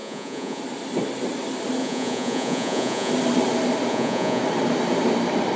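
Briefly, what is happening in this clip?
Electric multiple-unit train pulling into the platform.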